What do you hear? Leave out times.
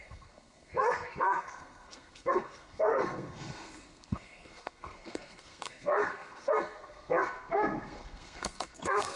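Standard poodles barking at an otter they have cornered: about a dozen short barks at uneven intervals.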